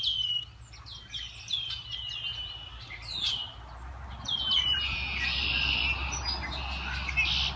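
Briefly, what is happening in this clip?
Black-capped chickadees calling: many short high notes that sweep downward, repeated over and over.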